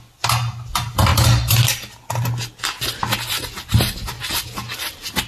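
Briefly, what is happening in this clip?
Small metal clicks, taps and scrapes as screws are worked out of an antique brass toaster and its parts handled.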